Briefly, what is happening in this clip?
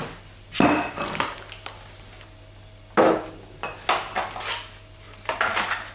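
IKEA metal cookware being handled and set down: about five separate clanks and knocks.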